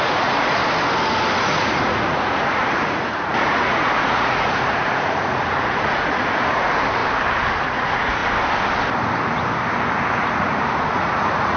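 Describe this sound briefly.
Freeway traffic noise: a steady rush of many cars and trucks passing.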